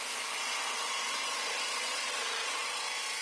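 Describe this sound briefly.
Switzer 16-inch 125 W scroll saw running, its reciprocating blade cutting through a piece of wood.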